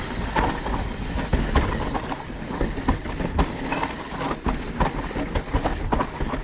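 Mountain bike riding fast over rough trail: a continuous low rumble with many irregular clattering knocks and rattles from the bike.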